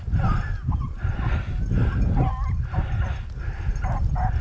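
Rabbit hounds baying in repeated, bending cries while running a rabbit on its scent. A heavy low rumble runs underneath.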